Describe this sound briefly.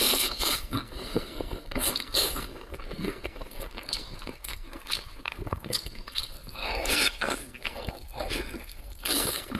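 Close-miked ASMR eating: a man biting into and chewing braised pork belly with rice, with irregular sharp bite and mouth noises following one another throughout.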